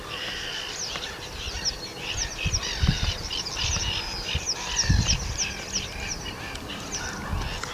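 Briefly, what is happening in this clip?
Dense chorus of many birds calling at once, a continuous stream of quick high-pitched chips and chatter, with occasional low rumbles underneath.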